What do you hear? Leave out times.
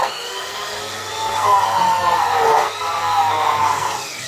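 Small handheld rotary tool spinning a wire brush against the wheels of an OO gauge model train to scour off dirt from badly scored wheels. It makes a high whine that wavers in pitch as the brush bears on the wheel.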